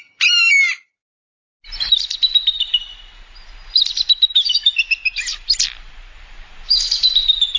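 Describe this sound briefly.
Eagle calling.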